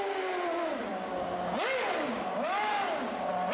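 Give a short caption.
Red Bull RB7 Formula One car's 2.4-litre Renault V8 revving hard, its pitch sweeping up and down as the car accelerates and lifts.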